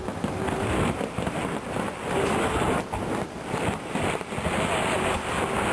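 Aerial fireworks shells bursting in a rapid, continuous barrage, with many overlapping bangs and crackles and no pause between them.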